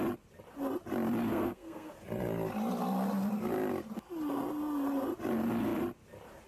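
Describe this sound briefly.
Loud roaring calls from a large animal, repeated over and over.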